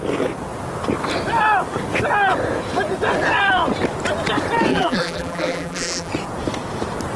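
Indistinct, wordless human voices: several short calls that fall in pitch, between about one and a half and four and a half seconds in, with scattered light knocks around them.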